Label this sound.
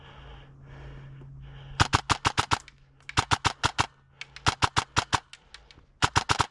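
airsoft gun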